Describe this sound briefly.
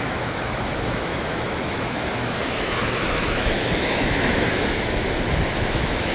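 Small lake waves breaking and washing up a sandy shore in a steady rushing wash of surf, with wind buffeting the microphone.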